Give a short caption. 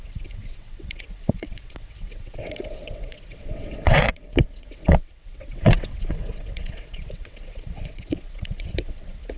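Underwater sound heard through a camera's waterproof housing: a low, muffled rumble of moving water with scattered sharp clicks and knocks, several of them loud.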